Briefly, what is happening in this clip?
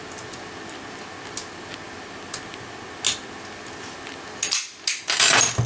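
Brass Abus 65CS/50 padlock being picked.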